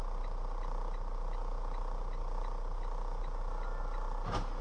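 Steady road and engine noise heard inside a car, with a strong low rumble and faint regular ticking about three times a second. Near the end comes a sharp knock, followed by a short tone that falls in pitch.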